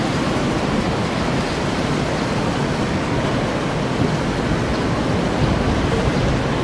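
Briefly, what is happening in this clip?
Steady, even wash of city street traffic noise, with no single vehicle standing out.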